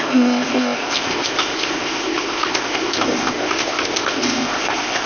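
Wood campfire crackling with many sharp pops, while a dove coos a few times in short, low, falling notes.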